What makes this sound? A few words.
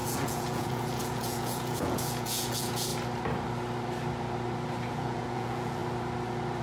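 spray bottle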